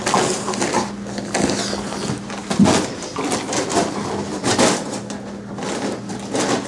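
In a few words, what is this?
wrapping paper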